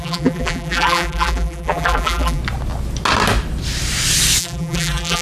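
A 45 mm rotary cutter rolling through quilting cotton along an acrylic ruler on a cutting mat, trimming off seam dog ears in short scraping strokes. A sharp knock comes a little over three seconds in, followed by soft rubbing as a hand sweeps across the fabric.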